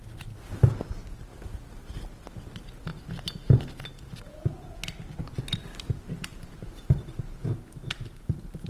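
Irregular light clicks and knocks of a machined aluminium weapon block and its parts being handled while a rubber drive belt is worked onto the pulleys, with a few sharper knocks among them.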